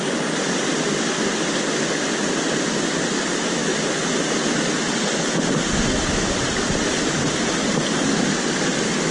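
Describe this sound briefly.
Mountain stream rushing steadily over rocks and small cascades.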